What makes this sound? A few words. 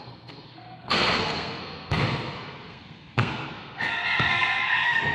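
basketball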